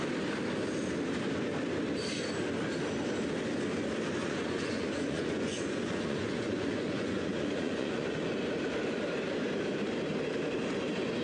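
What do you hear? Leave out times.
Loaded freight train of steel-coil cars rolling past close by. The steel wheels make a steady, loud rumble on the rails, with clicks over the rail joints and a few short high-pitched wheel squeals.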